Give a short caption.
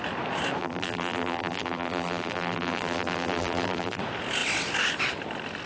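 Air rushing over the onboard microphone of a model motorglider in low, fast flight, broken by crackles.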